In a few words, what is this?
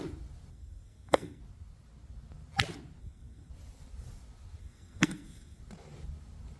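hatchet handle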